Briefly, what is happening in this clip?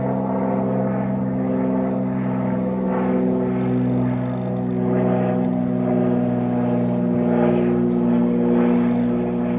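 XtremeAir XA42 aerobatic monoplane's six-cylinder Lycoming engine and propeller droning in flight.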